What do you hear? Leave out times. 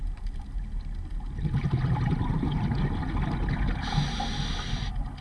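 Scuba diver breathing through a regulator underwater.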